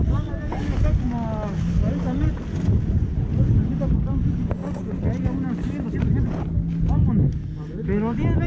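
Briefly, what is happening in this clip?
Wind buffeting the camera microphone in a low rumble, with several people talking in the background.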